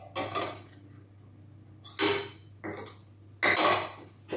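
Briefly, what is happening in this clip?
Metal spoon and fork clinking and scraping against a plate while eating: a string of separate clinks and short scrapes.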